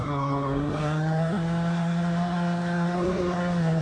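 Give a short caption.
Drift car's engine, heard from inside the cabin, held high and revving up and down as the car slides through the corners.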